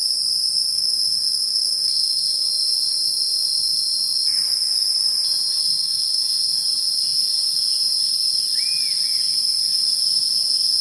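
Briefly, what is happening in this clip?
Steady, shrill high-pitched insect chorus trilling without a break, with a few faint short chirps here and there.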